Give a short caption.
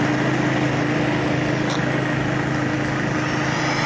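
Electric ducted fan of an RC F-16 jet (a high blade-count fan unit that sounds like a turbine) whining in flight.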